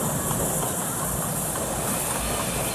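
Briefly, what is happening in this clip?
Miniature steam locomotive hauling a passenger train out of a station: a steady hiss and rumble from the engine and train.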